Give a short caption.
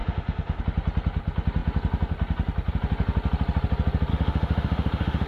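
Small motorcycle engine starting abruptly and idling with a fast, even beat.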